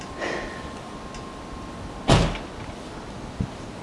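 A car door shutting: one heavy thump about two seconds in. A faint steady whistle stops at the same moment.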